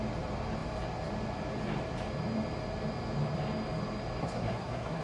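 ShopBot CNC gantry's motors running steadily as it moves a clay extruder round in continuous circles, building up a clay cylinder layer by layer. The low hum rises and falls in a repeating pattern, with a few faint clicks.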